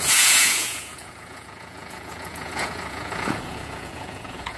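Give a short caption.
Materials delivery truck's engine running.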